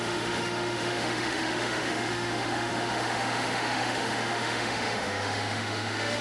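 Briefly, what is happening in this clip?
Heavy competition truck's diesel engine running at fairly steady revs.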